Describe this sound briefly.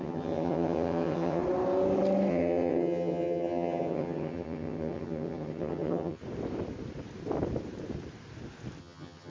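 A motor vehicle passing close by on the road, its engine note rising and growing louder as it approaches.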